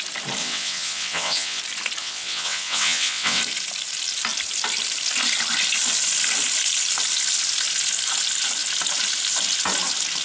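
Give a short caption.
Eggs and sausage slices sizzling in a frying pan on a wood stove, with a metal spoon repeatedly scraping and clicking against the pan.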